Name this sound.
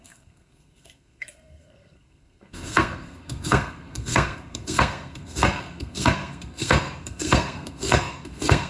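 knife chopping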